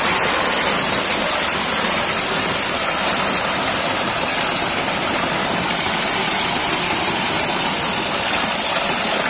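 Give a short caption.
Water pouring steadily from a small brick culvert outlet and falling down its face, with a steady high-pitched hiss over it.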